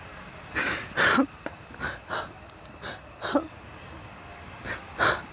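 A person crying, with short gasping sobs that come in pairs, four pairs in all.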